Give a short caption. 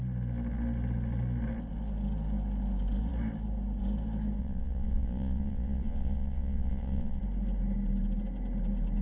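Scooter engine running under steady throttle, heard close from its own front-mounted camera, with heavy wind rumble on the microphone.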